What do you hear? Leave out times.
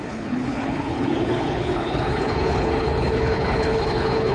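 35-tonne overhead crane's hoist running as it lifts a railcar.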